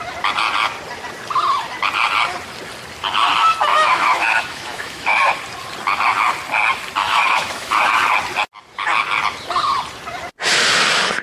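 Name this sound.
duck, flamingo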